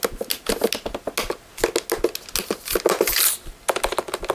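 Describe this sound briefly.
Typing on a MacBook laptop keyboard.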